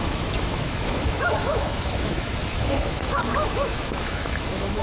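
Steady outdoor wind noise with a few faint, short animal calls in the distance, twice, and a couple of small sharp clicks near the middle.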